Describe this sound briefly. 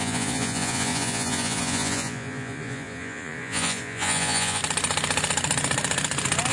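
Pneumatic jackhammer fed by a tractor-driven air compressor, breaking rock in a well shaft.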